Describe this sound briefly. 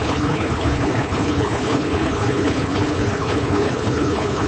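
Soontrue automatic facial tissue packing machine running in production: a steady, even mechanical noise over a constant low hum.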